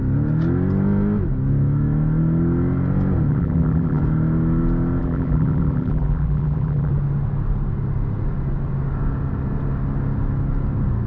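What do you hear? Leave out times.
Porsche 718 Boxster's turbocharged 2.0-litre flat-four engine heard from the cabin while driving.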